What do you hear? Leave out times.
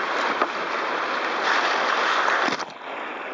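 Whitewater rapids rushing around a kayak running down a river rapid, with spray splashing over the boat.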